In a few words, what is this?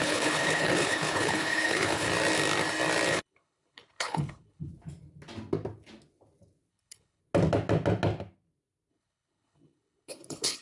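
hand mixer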